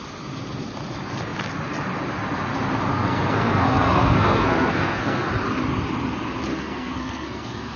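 A passing vehicle: a broad, rushing noise that slowly swells to its loudest about halfway through and then fades away.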